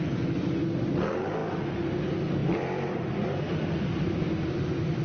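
Ducati motorcycle engines revving during stunt riding in a large concrete hall: a steady, loud engine note with two brief harder bursts of throttle, about a second and about three seconds in.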